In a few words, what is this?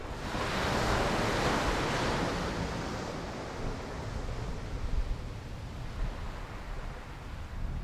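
sea waves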